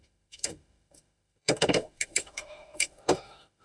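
Sharp metallic clicks and taps from a windscreen wiper arm being handled and fitted back onto its spindle: a quick rattle of clicks about halfway through, then a few single taps.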